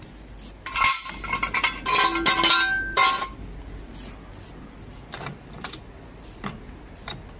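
Steel jack stand clanking and ringing as it is pulled out from under the car and set down. Several metal-on-metal knocks about one to three seconds in are each followed by a ringing tone, with lighter clicks before and after.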